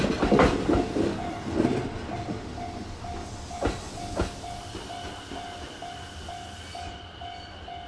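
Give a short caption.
JR Ome Line electric commuter train passing over a level crossing: wheels clacking over the rail joints with intermittent wheel squeal.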